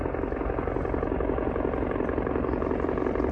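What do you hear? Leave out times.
Helijet helicopter approaching to land: a rapid, steady rotor beat that slowly grows louder.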